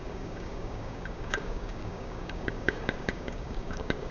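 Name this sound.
altar vessels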